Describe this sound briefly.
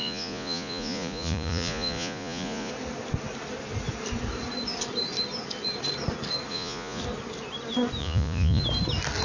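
Honeybees buzzing in a low steady hum on a brood frame lifted from the hive, with small clicks and scraping as a hive tool cuts open capped drone brood cells.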